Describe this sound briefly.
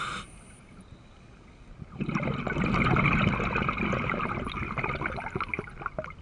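Scuba diver breathing through a regulator, heard underwater.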